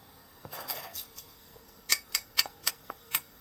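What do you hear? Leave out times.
A short scrape.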